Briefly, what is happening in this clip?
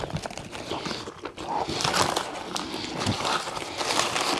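Eating a gyros pita stuffed with fries: bites, chewing and the crinkle of its paper wrapper.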